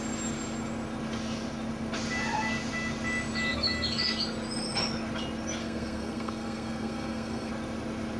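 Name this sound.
traffic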